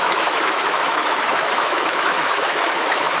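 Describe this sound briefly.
A small rocky stream running over a low cascade of stones.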